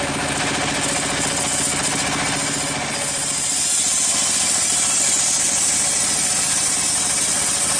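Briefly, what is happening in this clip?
Band sawmill running with a steady machine hum as its band blade cuts a teak log.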